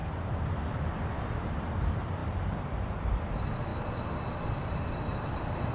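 Steady low rumbling ambience with a haze of noise, like a distant train or heavy traffic. Faint high steady tones enter about three seconds in.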